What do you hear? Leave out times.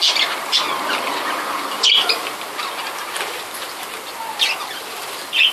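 Budgerigars feeding from outstretched hands: short chirps and brief fluttering of wings as birds land and shift about, scattered irregularly.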